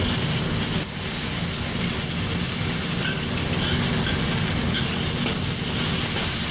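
Sliced chicken sizzling in hot oil in a wok while a metal spatula stirs it, with the occasional short scrape or tap of the spatula against the wok.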